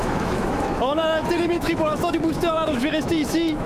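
Roar of the SpaceX Starship rocket's engines during lift-off, a dense rumble that dominates the first second. From about a second in, an excited, high-pitched voice speaks over the fainter roar.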